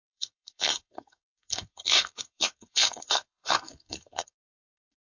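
Foil wrapper of a trading-card pack crinkling and tearing as it is ripped open by hand, in a run of irregular crackles lasting about four seconds.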